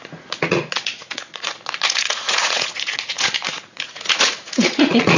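Clear plastic blind-bag wrapper crinkling in rapid, irregular crackles as hands grip and squeeze it around the plastic cheese-wheel toy container inside.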